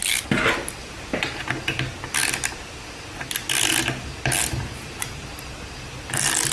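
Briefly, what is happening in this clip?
Hand ratchet clicking in short, irregular bursts as the bolts on a 47RE transmission valve body are run down and torqued to 35 inch-pounds.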